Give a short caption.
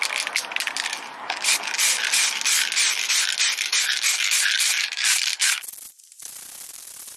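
Paint being sprayed onto a Land Rover Series oil bath air cleaner housing.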